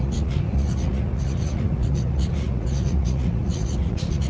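Pencil lead scratching on lined notebook paper in a quick run of short strokes as numerals are written one after another, over a low steady hum.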